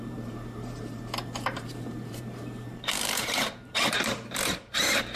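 Cordless 20-volt impact driver with a socket extension hammering at a bolt in a run of short rattling bursts, starting about three seconds in.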